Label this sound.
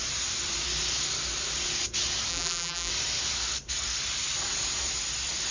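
spray gun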